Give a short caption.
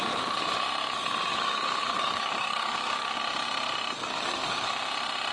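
Small two-stroke engine of a pocket quad (mini ATV) running under way with a steady high whine, easing off briefly a few times as the throttle is let off.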